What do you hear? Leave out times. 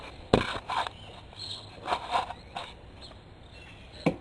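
A cat walking inside a homemade cat exercise wheel, with scattered knocks and thumps as the wheel turns.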